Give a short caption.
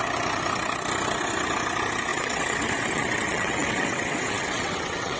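Diesel tractor engine running steadily for a long stretch.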